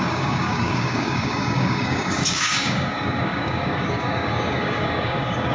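Indian Railways WAG-9 electric locomotive moving slowly past at the head of a container freight train: a steady rumble of its running gear and machinery with wheels on the rails. A short loud hiss about two and a half seconds in.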